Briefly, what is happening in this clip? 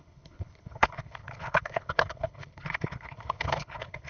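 Red plastic casing of a Milwaukee M12 radio being handled and pried apart: repeated plastic clicks, knocks and scrapes in bursts, with short pauses between them.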